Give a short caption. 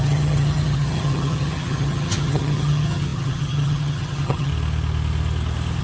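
1950 Farmall Cub's four-cylinder engine running steadily under a light load, driving a Meadows grist mill through a long flat belt. There is a low, even thrum with a faint tick or two.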